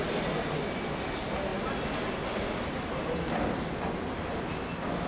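Passenger train carriages moving along a station platform, giving a steady, even noise.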